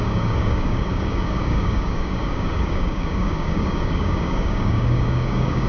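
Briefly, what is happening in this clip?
Steady road and engine noise inside a moving car's cabin: a low rumble of tyres and engine.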